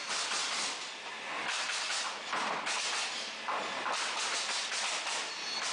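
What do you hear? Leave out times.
Pneumatic nailers firing into wooden pallet boards in a rapid, irregular run of sharp shots, over a steady hiss of compressed air.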